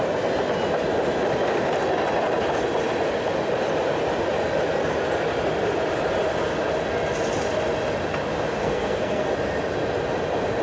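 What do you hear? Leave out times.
Covered grain hopper cars of a freight train rolling past, a steady rolling noise of steel wheels on rail.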